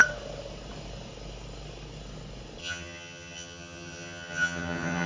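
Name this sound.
pulse motor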